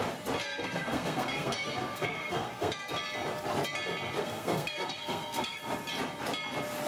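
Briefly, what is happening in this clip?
Narrow-gauge steam locomotive hissing steam, with a rapid, irregular run of clanks and knocks and a few thin, steady high tones over it.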